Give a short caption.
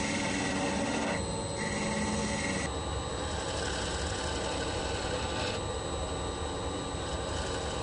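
Wood lathe spinning a workpiece while a hand-held turning tool cuts into it, with scraping and rasping cuts.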